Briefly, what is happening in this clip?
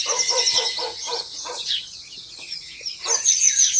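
A chorus of birds chirping and twittering high-pitched throughout.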